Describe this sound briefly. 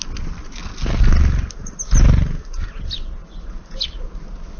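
Small birds at a feeder: scattered short, high chirps and call notes.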